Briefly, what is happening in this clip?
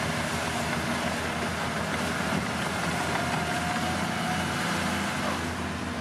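Caterpillar crawler bulldozer's diesel engine running steadily at work, with the clatter of its machinery.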